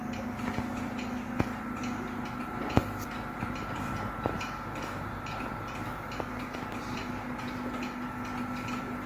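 Soviet mechanical pendulum wall clock ticking, a faint, even tick-tock, with a few louder single clicks here and there.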